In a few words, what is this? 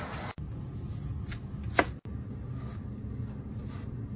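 knife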